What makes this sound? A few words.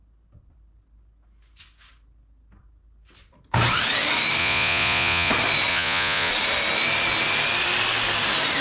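miter saw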